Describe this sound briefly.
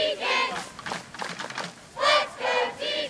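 A large group of voices chanting a cheer in unison.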